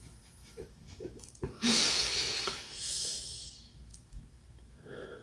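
A person takes a draw on a vape pen, with a few faint clicks, then breathes the vapor out in a long breathy exhale starting about one and a half seconds in and fading over about two seconds. A short hum follows near the end.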